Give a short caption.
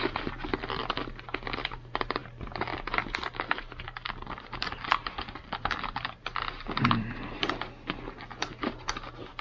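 Hands pressing and working the cheek pad of an HJC i10 motorcycle helmet back into its shell: a continuous run of rustling, scraping and irregular plastic clicks and knocks.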